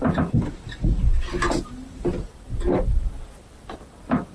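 Hand caulking gun clicking and ticking as its trigger is squeezed to lay a thin bead of caulk along a tile seam: a quiet run of short, irregular clicks.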